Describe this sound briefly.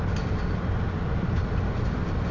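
Steady low rumble of ships' diesel engines running at the quay.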